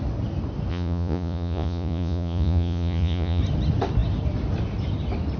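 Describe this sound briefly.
Open-air ambience: a steady low rumble with a few faint, short bird chirps scattered through it and a couple of light clicks.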